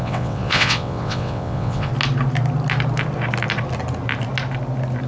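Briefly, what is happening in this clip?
A pet wolf's teeth crunching on a hard sugar-shelled Jordan almond.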